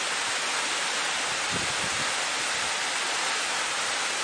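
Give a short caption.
Waterfall plunging into a pool, a steady, hissing rush of falling water with little low rumble.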